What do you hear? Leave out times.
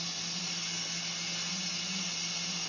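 Compressed-air mist coolant nozzle hissing at the cutter while the CNC mill spindle hums, taper-reaming cross-pin holes through an AR-15 gas block and barrel.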